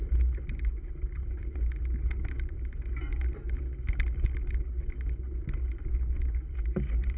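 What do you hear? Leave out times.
Cyclocross bike ridden over a rough dirt and leaf-covered course, heard through a handlebar-mounted camera: a heavy steady rumble of wind and frame vibration with frequent sharp knocks and rattles from bumps.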